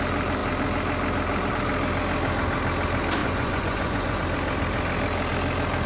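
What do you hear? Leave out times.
Cat 320D2 excavator's diesel engine idling steadily.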